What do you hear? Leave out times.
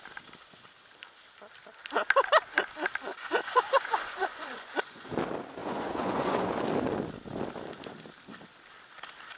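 Skis hissing and scraping over snow through a series of turns, heard from a camera carried by the skier, over a steady high hiss of wind on the microphone.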